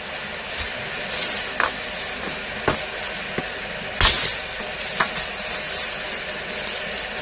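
About six sharp knocks at uneven intervals as bamboo is chopped and struck while being worked, the loudest a little over three and a half seconds in, over a steady forest hiss.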